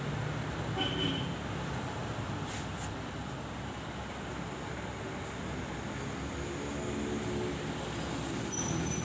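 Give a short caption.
Steady traffic noise of vehicles running past, rising and falling.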